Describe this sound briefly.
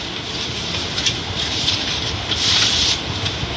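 Steady low rumble inside a car's cabin while the vehicle sits idling, with a faint steady hum. Scattered light clicks and rustles come at irregular times.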